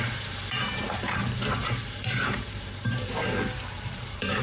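Metal spatula scraping and stirring tayer (arrowleaf elephant ear) chunks frying in oil in a metal wok-style pan. There are repeated irregular scrapes, roughly one or two a second, over a soft sizzle.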